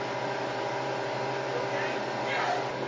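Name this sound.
freeze dryer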